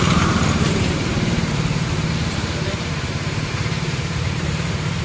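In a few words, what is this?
motorcycle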